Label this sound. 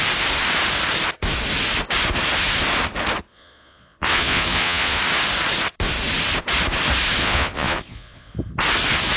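static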